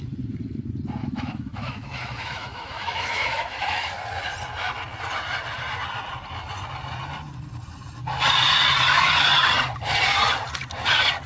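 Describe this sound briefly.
Electric motor and gears of an RC tubular-chassis crawler whining as it drives through a muddy water-filled rut, its wheels churning and splashing. The sound cuts off abruptly and resumes several times.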